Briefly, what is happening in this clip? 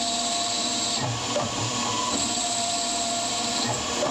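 Metal lathe spindle running at a bit over 1000 RPM while the ball-screw carriage makes automatic screw-cutting passes on a taper.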